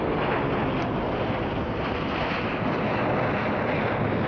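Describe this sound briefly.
Bombardier Global 5000 business jet on approach to land, its twin Rolls-Royce BR710 turbofans passing low overhead.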